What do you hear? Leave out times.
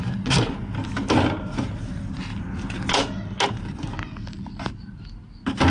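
Handling noise of plastic: knocks, clicks and scrapes as a blue PVC pipe is pushed into the neck of a white plastic jerrycan and the can is shifted on the ground.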